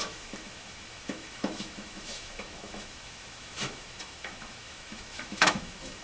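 Scattered light clicks and metal knocks of a hand tubing bender being worked on 3/8-inch aluminum tubing, the loudest knock about five and a half seconds in.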